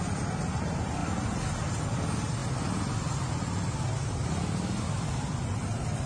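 Steady vehicle engine and road noise, a constant low rumble with no shots or blasts.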